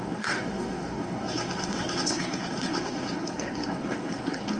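A sharp click from the plastic cap of a coconut creamer bottle about half a second in, then the creamer being poured out with a faint trickle.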